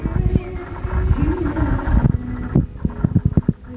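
A live band playing, muffled and distorted with heavy low rumble, with a voice rising and falling over it. A quick run of close knocks and bumps breaks through, thickest near the end.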